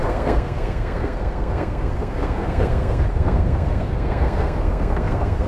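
Wind buffeting the microphone over water rushing and splashing past the hulls of a Tornado catamaran under sail, a steady rush with many short splashes of spray.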